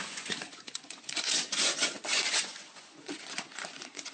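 Wrapping paper being torn and crinkled by hand as a gift is unwrapped. It comes in irregular rips and rustles, the loudest about one and a half seconds in.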